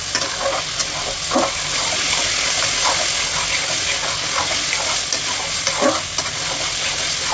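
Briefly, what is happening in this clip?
Vegetables sizzling in hot oil in a metal wok while a flat spatula stirs and scrapes them, with many short knocks of the spatula against the pan.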